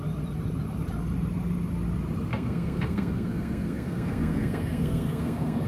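JCB backhoe loader's diesel engine running steadily, with two faint clicks about halfway through.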